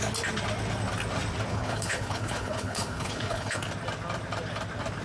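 A small hit-and-miss gas engine firing in sharp, irregularly spaced pops about once a second, over a steady low engine hum.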